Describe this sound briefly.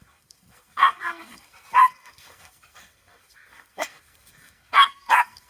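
Dogs at play barking.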